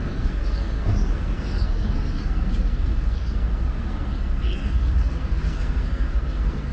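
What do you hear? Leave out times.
City street ambience: a steady rumble of road traffic.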